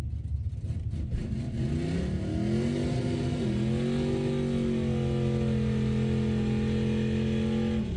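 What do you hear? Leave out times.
Car engine rumbling at a deep, loud idle at the drag strip start.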